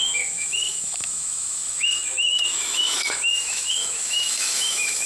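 Birds chirping in a steady run of short calls, about two a second, over a steady high-pitched whine.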